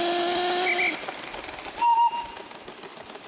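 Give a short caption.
Steam whistle of a live-steam model locomotive.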